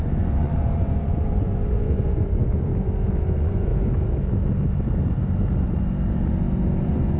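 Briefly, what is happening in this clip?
Naked sport motorcycle engine running hard at track speed over steady wind rush.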